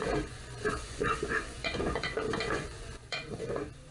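Wooden spoon stirring and scraping chicken gizzards as they sizzle in an open aluminium pressure cooker, with irregular knocks and scrapes against the pan. Little fat is left, and the meat has begun to stick and brown on the bottom of the pan.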